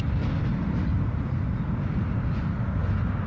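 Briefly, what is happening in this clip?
Freight train rolling past on the rails: a steady low rumble of wheels on track, with a few brief high clicks from the wheels.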